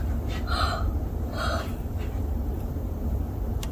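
Two soft, breathy gasps from a young girl, a little under a second apart, in near silence; a faint click near the end.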